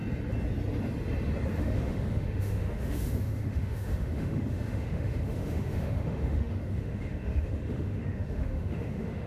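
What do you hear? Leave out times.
Double-stack intermodal freight cars rumbling and clattering over the grade crossing, with a steady high ringing tone over them.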